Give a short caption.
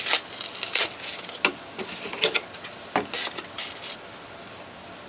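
Paper scraps being handled on a craft table: scattered light rustles and clicks.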